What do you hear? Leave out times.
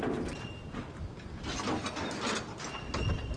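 The tilting bonnet of a Freightliner truck being pulled forward open with a long hook.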